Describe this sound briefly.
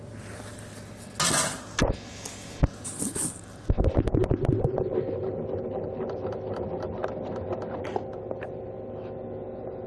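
Rustling and handling clatter at a counter.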